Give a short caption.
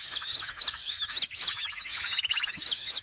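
Bird-lure recording of a noisy chorus of many small songbirds chirping and twittering without pause, with quick rising and falling whistles overlapping one another.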